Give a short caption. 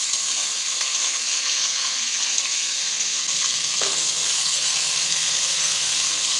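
Cubed potatoes frying in hot oil with onions in a cooking pot: a loud, steady sizzle.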